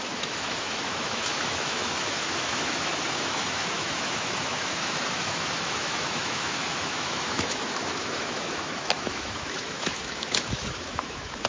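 Water of a small mountain stream cascading over rocks: a steady rushing hiss. In the last few seconds a few footsteps land on wet ground.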